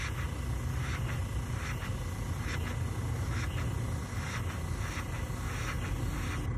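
Paasche airbrush hissing in short spray passes, about two a second, as solvent-based leather dye is laid down, over the steady low hum of the air supply running; the spraying stops near the end.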